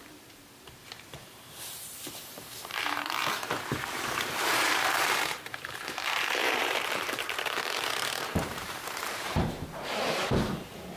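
Leather garments and thin leather gloves rustling and creaking with movement, in two long swells. Then four heavy thuds about a second apart, footfalls of heavy boots.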